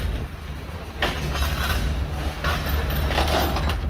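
Galvanized steel U-bolts scraped and clattering across a steel plate as a metal scraper rakes them along, in two bursts, about a second in and again near three seconds. A steady low hum runs underneath.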